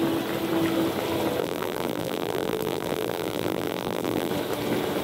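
Seasoned broth with egg bubbling faintly at a simmer in a metal cooking pan.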